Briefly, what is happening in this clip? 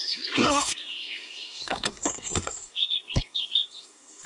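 Sharp knocks and clicks of miniature clay bricks and a small wooden board being handled and set down, about a dozen separate strikes, over chirping birds and a high insect drone.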